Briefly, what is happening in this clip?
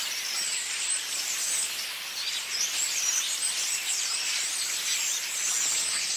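A large flock of small birds chattering together in the trees.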